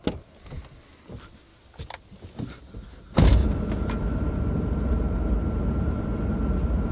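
A few scattered knocks and clicks as someone climbs into a pickup's cab. About three and a half seconds in, this gives way abruptly to the steady road and engine noise inside a Ford F-150 pickup's cabin while driving on a highway, with a faint steady whine above it.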